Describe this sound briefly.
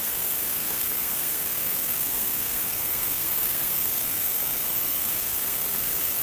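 Tenya CUT50 plasma cutter's torch cutting through a 10 mm steel plate.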